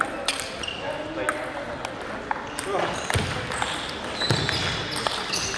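Table tennis balls clicking irregularly off paddles and tables in a large sports hall, with short high squeaks of shoes on the hall floor.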